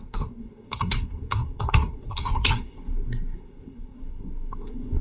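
Computer keyboard typing: a quick run of keystrokes for about three seconds, then a few scattered clicks.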